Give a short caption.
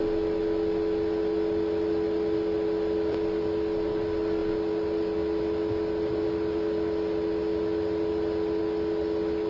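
Steady electrical hum made of two constant low tones, with a faint hiss beneath, unchanging in level.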